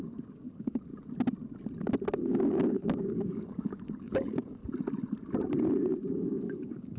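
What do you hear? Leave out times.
Muffled underwater rumble of water surging around a waterproof compact camera's housing and microphone in a strong current, rising and falling unevenly, with scattered sharp clicks.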